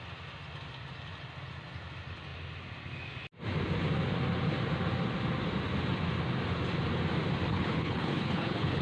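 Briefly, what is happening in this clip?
Rice combine harvester running steadily as it cuts through the standing rice, its engine and machinery making a continuous mechanical din.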